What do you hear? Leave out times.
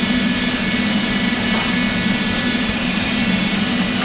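Steady low drone of a commercial kitchen's ventilation running, with an even hiss above it.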